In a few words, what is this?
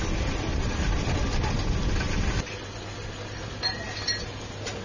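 lathe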